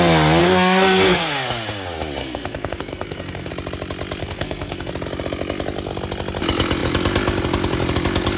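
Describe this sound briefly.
Gas chainsaw running at high revs in three long runs, its pitch dipping and rising again and again as it bogs under load cutting wood, and dropping back to a lower idle between the runs.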